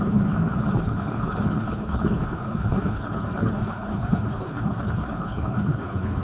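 Vityaz-M low-floor tram running along street track, a steady rolling and motor noise with a few faint clicks.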